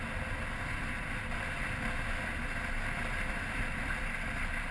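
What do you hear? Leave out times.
Motorcycle on the move, heard from a camera mounted on the bike.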